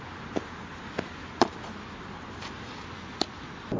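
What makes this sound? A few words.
catcher's mitt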